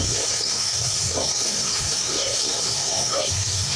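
Chopped onion, garlic and green chilli sizzling in hot oil in a kadhai, a steady high hiss with light crackling, left to fry unstirred.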